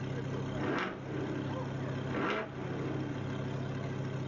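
A GM LS V8 idling with a steady low rumble, revved briefly twice about a second and a half apart.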